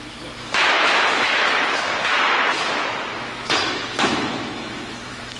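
Squib bullet hits going off on an actor's costume while a spark gun sprays sparks: a sudden loud blast about a second in, followed by a hissing spray that fades over several seconds, with two more sharp cracks near the four-second mark.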